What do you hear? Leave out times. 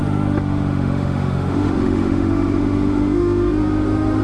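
Yamaha MT-15's 155 cc single-cylinder engine running through a loud exhaust while the bike cruises at about 50 km/h. The engine note dips a few times and picks up again.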